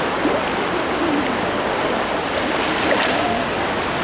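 Shallow seawater lapping and splashing around people wading: a steady wash of water noise.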